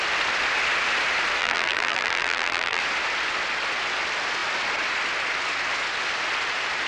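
Audience applauding, a loud, dense and steady clapping.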